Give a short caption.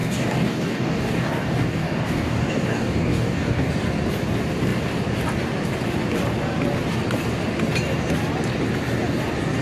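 Steady background murmur of indistinct voices with occasional light ticks and clinks.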